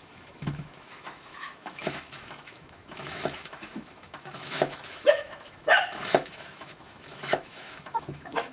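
Large kitchen knife slicing through wedges of red cabbage and striking the wooden cutting board, about one cut a second.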